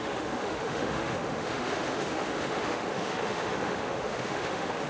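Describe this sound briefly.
Steady rush of running water, with no voices.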